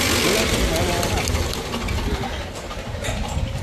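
Wind buffeting the microphone as a steady low rumble, with faint voices in the background and a few sharp clicks about one and a half seconds in.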